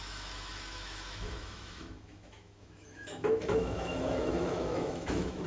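Steady low hum of a Fries roped hydraulic lift's drive during travel, fading out about one and a half seconds in as the car stops at the floor. About a second later the automatic sliding doors open, a sliding noise lasting about two seconds with a few clicks.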